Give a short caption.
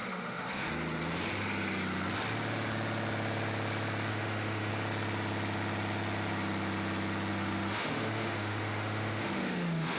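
MWM 229/6 six-cylinder marine diesel engine running loudly.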